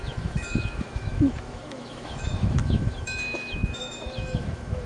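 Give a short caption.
Wind chimes ringing: several clear metallic tones struck at irregular moments and ringing on, over a low uneven rumble.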